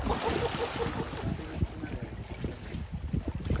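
Water splashing as a pink river dolphin lunges up out of the water for a fish and drops back. The splash is loudest at the start and fades over about a second, with wind rumbling on the microphone underneath.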